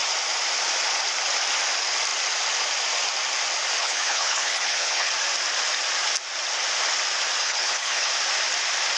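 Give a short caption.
Shallow rocky mountain stream running over stones, with a low weir spilling: a steady rush of water.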